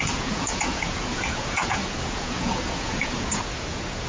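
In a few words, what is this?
clicking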